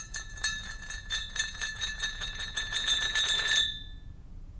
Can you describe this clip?
Sound effects > Other mechanisms, engines, machines
metal shop foley -233
rustle, sound